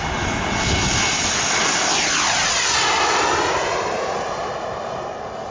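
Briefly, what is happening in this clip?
Radio-controlled model airplane's engine in flight.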